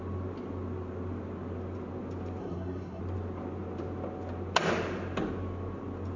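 An LED display module being set back into its screen cabinet: a sharp click about two-thirds of the way through as it seats, then a smaller knock half a second later, over a steady low hum.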